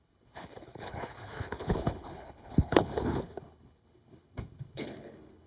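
Handling noise from a phone being moved and set in place: rustling and scraping for about three seconds, with two sharp knocks near the middle that are the loudest sounds, then a single knock and a brief rustle.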